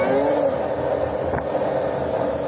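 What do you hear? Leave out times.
A vehicle's engine and road noise, steady throughout, with the engine's pitch rising and falling several times as it speeds up and slows.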